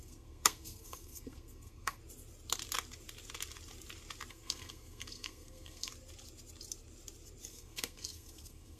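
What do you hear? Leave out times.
Dyed powder blocks being crushed and crumbled by hand in a metal bowl: an irregular run of dry crunching and crackling.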